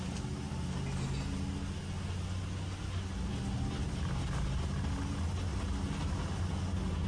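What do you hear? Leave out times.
The V8 engine of a Ford E-series motorhome running, heard from inside the cab with road noise.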